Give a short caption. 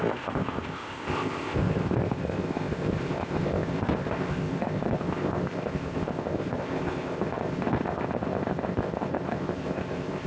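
Wind buffeting the microphone of a moving motorcycle in uneven gusts, with the motorcycle's engine running underneath.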